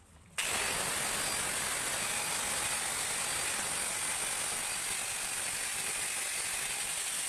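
Electric angle grinder fitted with a mini chainsaw attachment, switched on about half a second in and running at a steady speed with its chain spinning free. It cuts off abruptly just before the end.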